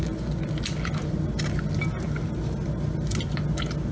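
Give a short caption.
Spatula stirring sliced cucumbers and onions through a creamy dressing in a glass bowl: faint wet squishing with scattered light clicks.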